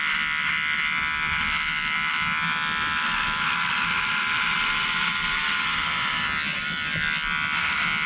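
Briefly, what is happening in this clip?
A cheap electric dog-grooming clipper buzzing steadily as its blade trims a beard.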